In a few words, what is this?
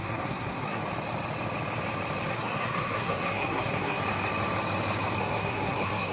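truck engine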